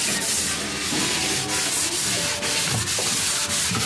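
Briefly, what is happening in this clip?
Scouring sponge scrubbing a soapy gas cooker top: a continuous scratchy rubbing made of many quick back-and-forth strokes.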